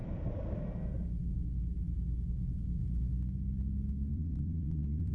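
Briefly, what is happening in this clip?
The twin turbocharged six-cylinder engines and propellers of a Piper Seneca II (PA-34-200T), heard from inside the cockpit.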